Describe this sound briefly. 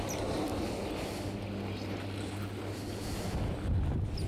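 Detachable chairlift terminal machinery running with a steady hum, while gusts of wind buffet the microphone.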